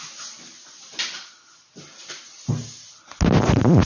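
A few faint rustles and a soft thud, then near the end loud rubbing and knocking as the recording phone is picked up and handled, a hand right over its microphone.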